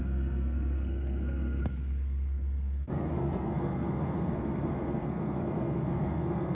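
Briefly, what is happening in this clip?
Jet airliner cabin noise.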